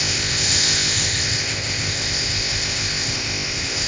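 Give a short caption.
Gravity-feed spray gun hissing steadily as compressed air atomises white waterborne basecoat, with gentle swells as the gun sweeps along the panel.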